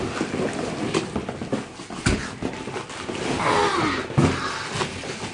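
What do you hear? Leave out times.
Large cardboard box being opened and handled: flaps rubbing and rustling.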